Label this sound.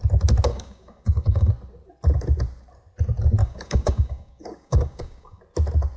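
keyboard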